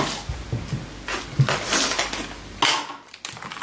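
Crackers crunching and crinkling inside a plastic package as they are crushed, in several irregular bursts, with a sharp click just before three seconds in and a short lull after it.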